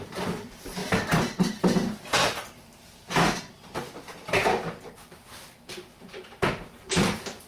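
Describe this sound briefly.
Kitchen clatter from rummaging in low cupboards: a string of irregular knocks and bangs as cupboard doors open and shut and pans and utensils knock together.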